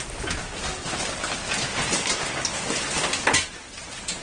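Hailstones and rain pelting the porch and lawn in a dense patter of small clicks, with one loud, sharp crack of a stone striking about three and a half seconds in.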